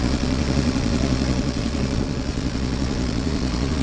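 A river slow boat's engine running steadily at an even pitch, with water rushing past the hull.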